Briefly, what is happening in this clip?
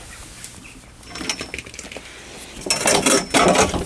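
Hard plastic shredder lid being handled and seated onto the plastic body.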